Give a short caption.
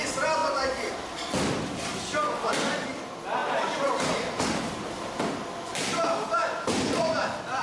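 Foam chanbara swords and shields clashing, a run of irregular thuds and slams as blows land on the round shields and padded gambesons, with voices throughout.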